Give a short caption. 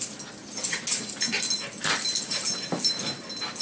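A Pomeranian and a cairn terrier play-fighting: quick scuffling and clicks throughout.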